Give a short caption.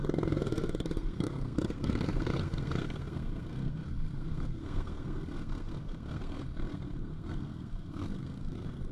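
Dirt bike engine running on a rough trail, revving up and dropping back several times, with rattles and knocks from the bike over the bumps.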